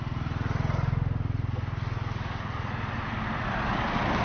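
A motorcycle passing close, its engine's fast low pulsing loudest about a second in, then a pickup truck driving past, the rush of its tyres on the road swelling to a peak near the end.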